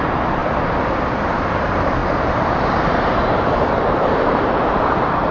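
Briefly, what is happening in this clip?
Cessna Citation Longitude business jet's twin Honeywell HTF7700L turbofans running.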